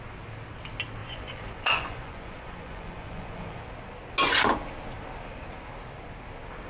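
Metal spatula clinking and scraping against a wok and a porcelain plate as food is served: one sharp clink about two seconds in, then a short scraping clatter a couple of seconds later, with a few faint taps.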